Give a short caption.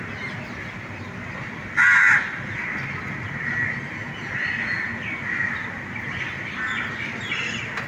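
Crows cawing.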